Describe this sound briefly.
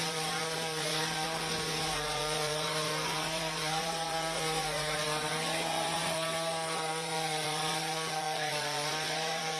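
Petrol chainsaw running steadily as it cuts a fallen tree trunk, its pitch wavering slightly under load.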